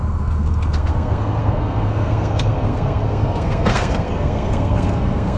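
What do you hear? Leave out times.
Boat motor running steadily with a low hum.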